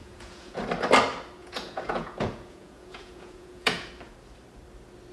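Hands working a Nespresso Creatista Plus capsule machine: a few knocks and clatters, then a single sharp click about three and a half seconds in.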